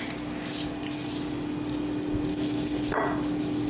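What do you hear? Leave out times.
Two sharp clicks as a breadcrumb container is opened.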